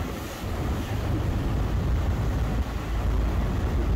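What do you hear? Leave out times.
Niagara Falls pouring down close by: a loud, steady rushing noise of falling and churning water, with wind rumbling on the microphone.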